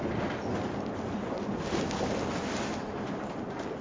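Mercedes-Benz Citaro G C2 NGT articulated natural-gas city bus under way, heard from inside: a steady rumble of engine and road noise with a few light clicks and rattles.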